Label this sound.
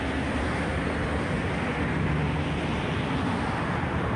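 traffic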